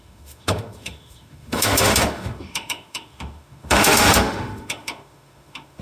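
Hand winch and old boat fuel tank being worked out of the hold: a short burst of scraping about half a second in, two longer grating bursts around one and a half and three and a half seconds in, and sharp clicks and knocks between them.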